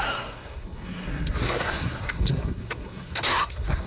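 A hooked smallmouth bass thrashing at the water's surface beside a kayak as it is brought to the net, in three or four short bursts of splashing.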